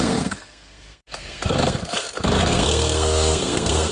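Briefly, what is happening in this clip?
TOTAL TG945185 gasoline chainsaw's two-stroke engine being pull-started and running, its pitch dipping and rising as it is revved.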